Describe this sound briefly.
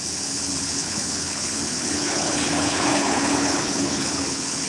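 A motor engine's drone passing by.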